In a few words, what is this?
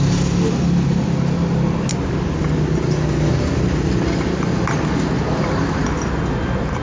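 vehicle engine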